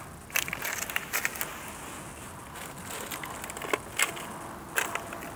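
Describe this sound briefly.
A thin clear plastic cup crinkling and crackling in irregular short clicks as a puppy bites and paws at it.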